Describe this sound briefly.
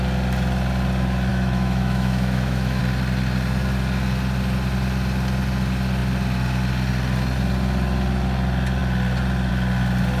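Compact excavator's diesel engine running steadily while its bucket digs out cattails, a constant low hum.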